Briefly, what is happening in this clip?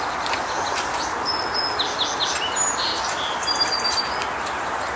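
Steady outdoor background rush with faint, high songbird chirps over it.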